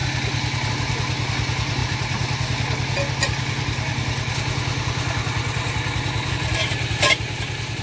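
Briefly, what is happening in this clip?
A small engine running steadily with a fast, even pulse.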